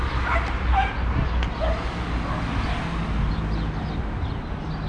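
Street ambience: a steady low rumble under a few short, sharp cries in the first two seconds, and one sharp click.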